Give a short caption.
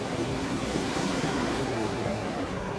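Metro-North M2 electric multiple unit pulling in along the platform: a steady rumble of wheels on rail that grows louder as the cars come alongside, with a few sharp clicks.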